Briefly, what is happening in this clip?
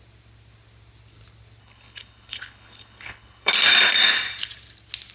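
Glitter slime being scraped out of plastic dishes into a glass dish and handled: about five separate short bursts of crinkly scraping with light clicks against dish and glass.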